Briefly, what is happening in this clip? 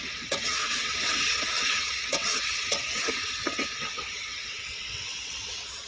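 Spice masala sizzling in oil in a kadhai while a ladle stirs it, a steady frying hiss with irregular sharp clicks.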